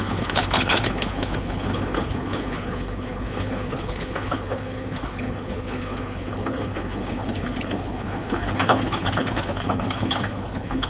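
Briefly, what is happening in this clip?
Caterpillar 314D LCR excavator's diesel engine running steadily under hydraulic work, its note shifting now and then, with scattered metal clanks as the machine moves.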